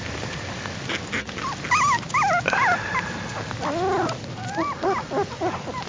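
Month-old shiba inu puppies whimpering in short, high, wavering cries, in two bouts: one about two seconds in and another from about four to five and a half seconds.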